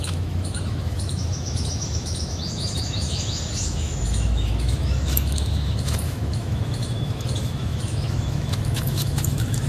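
Birds chirping, with a quick run of high, rapid chirps about a second or two in and scattered short calls after, over a low steady outdoor rumble.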